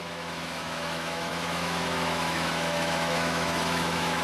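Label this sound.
boat engine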